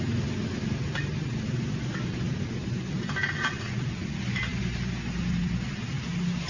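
A few light metallic clinks of a tool on an aluminium motorcycle cylinder head, strongest near the middle, over a steady low rumble.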